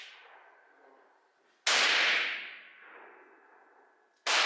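Two gunshots about two and a half seconds apart, each fading away in a long echo. The echo of a shot just before is dying away at the start.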